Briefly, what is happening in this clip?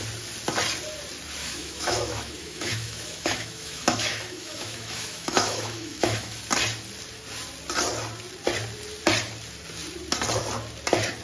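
Steel ladle clanking and scraping against an aluminium kadai as cooked rice is stirred into carrot masala, with a sizzle from the hot pan underneath.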